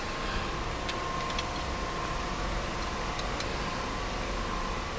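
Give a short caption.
Scattered light metallic clicks and taps of screws, bolts and hand tools being handled while the engine's oil pan screws are put in, over a steady mechanical hum.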